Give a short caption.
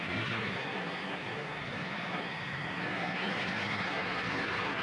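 Car engine running as a small saloon drives across rough grass, its note rising and falling.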